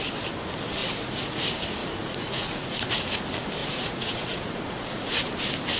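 Knitting needles working knit stitches through yarn: soft, irregular scratchy ticks, a few per second, as the needle tips rub and catch on each other and the yarn.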